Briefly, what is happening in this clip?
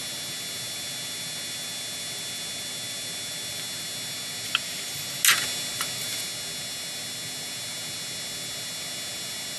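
Low steady background hiss with a faint electrical whine, broken by a few short sharp clicks from a passport booklet's pages being handled and turned.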